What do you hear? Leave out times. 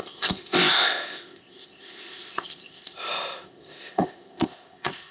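A hand tool striking wood in sharp blows.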